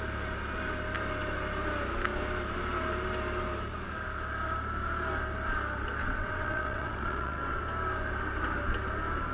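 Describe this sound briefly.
Wards Twin 20 garden tractor's engine running steadily as the tractor drives along, with a whine whose pitch wavers slightly.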